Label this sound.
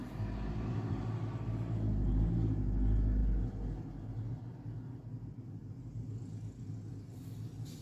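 rumble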